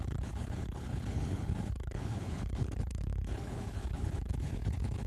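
Steady road noise of a moving car heard from inside: a low rumble of engine and tyres with a noisy hiss over it.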